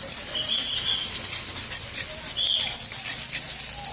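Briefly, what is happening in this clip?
Egg sizzling in a large iron wok as a steel spatula stirs and scrapes it, with sharp clacks of the metal spatula against the pan.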